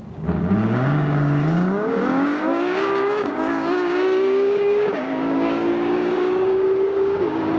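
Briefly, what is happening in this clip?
Ferrari LaFerrari's V12 and a Ferrari 458 Speciale's V8 launching together from standstill at full throttle, engine pitch climbing through gear after gear with a drop at each upshift.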